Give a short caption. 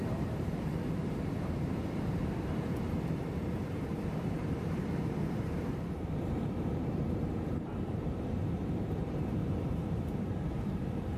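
Steady low rumble of a jet airliner's engines and the rush of air over the fuselage, heard from inside the passenger cabin while the plane descends towards landing.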